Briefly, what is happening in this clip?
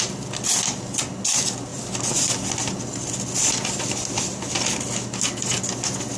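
A folding pocketknife blade being drawn through a sheet of thin printed paper in repeated strokes: irregular crisp rustling and tearing crackles.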